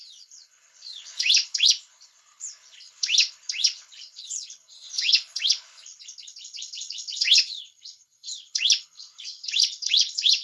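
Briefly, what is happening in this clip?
Bar-winged prinia (ciblek) calling.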